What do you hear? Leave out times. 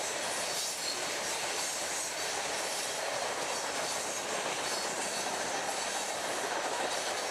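BNSF freight train of open-top hopper cars rolling past at steady speed: a continuous, fairly loud noise of steel wheels on the rails, with occasional clicks as wheels cross rail joints.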